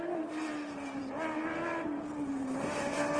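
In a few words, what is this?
race car engine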